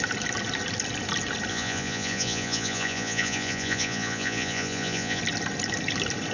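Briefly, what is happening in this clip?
Aquarium filter and air bubbles: steady bubbling, splashing water with many tiny pops.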